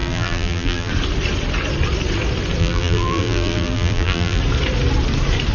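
Ornamental fountain's vertical water jet falling back into its stone basin: a steady splashing, with faint distant voices.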